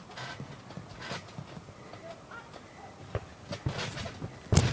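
Scattered soft knocks and rustles of a child moving on a trampoline, with one louder thump near the end as she lands on the mat.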